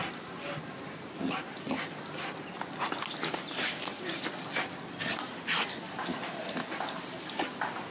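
Young American Pit Bull Terrier making scattered, irregular short clicking and scuffing sounds, with no bark.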